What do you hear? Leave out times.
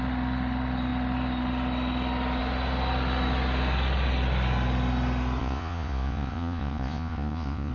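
Kioti CK3510SE compact tractor's three-cylinder diesel engine running steadily under load while pulling a spring-tooth drag harrow.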